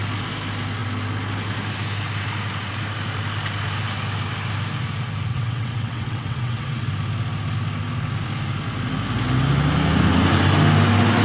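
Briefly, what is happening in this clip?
Diesel farm tractor engine working in a field while pulling a seed drill, under a steady rushing noise.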